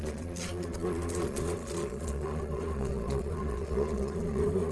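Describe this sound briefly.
The Yellow Train's narrow-gauge electric railcar running along the track, heard from inside the carriage.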